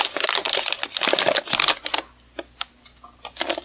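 Thin plastic piping bag and plastic cup crinkling and crackling as the bag's edges are folded down over the cup's rim. The crinkling is dense for about two seconds, then thins out to a few scattered ticks before picking up again near the end.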